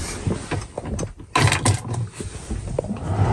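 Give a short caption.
Clunks and knocks of someone climbing into a Deutz-Fahr tractor cab.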